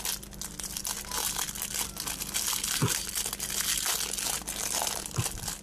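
Thin clear plastic wrap crinkling and tearing as it is peeled off by hand, in a dense irregular crackle with one sharper, louder crackle about four seconds in.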